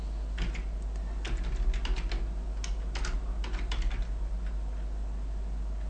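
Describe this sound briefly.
Typing on a computer keyboard: irregular keystrokes in short runs with brief pauses, over a steady low hum.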